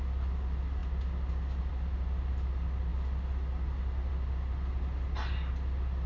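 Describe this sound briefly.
Volvo D10A six-cylinder diesel of a Volvo Super Olympian double-decker bus idling at a standstill, heard from inside the bus as a steady low hum along with its radiator cooling fan.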